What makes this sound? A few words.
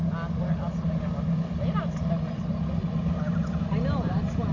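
boat engine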